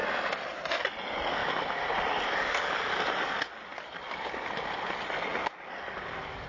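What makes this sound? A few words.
skateboard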